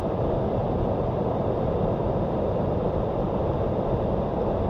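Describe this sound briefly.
Waterfall: a steady, low rush of falling water that keeps an even level throughout.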